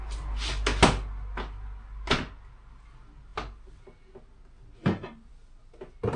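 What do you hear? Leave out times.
Kitchen cabinet doors opening and shutting and a plastic container and other items being handled and set down: a string of separate sharp knocks and clicks.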